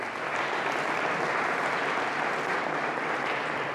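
Audience applauding: many hands clapping, starting abruptly and holding steady.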